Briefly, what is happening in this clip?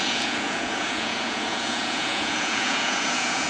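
Twin Pratt & Whitney Canada PW306D turbofans of a Cessna Citation Latitude running at taxi power as the business jet taxis past.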